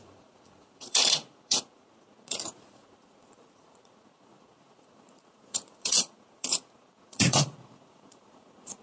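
Sharp clicks and taps of pens and a wooden ruler being handled on a desk, coming irregularly, about nine in all, the loudest near one and a half seconds in and near seven and a half seconds in.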